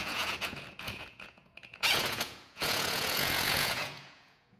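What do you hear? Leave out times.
Cordless drill driving Tapcon masonry screws through a bifold closet door's bottom track into a concrete subfloor. It runs in four bursts with short pauses.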